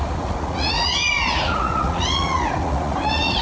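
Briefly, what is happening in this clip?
Several 3.5-week-old kittens mewing, a run of short high-pitched calls one after another.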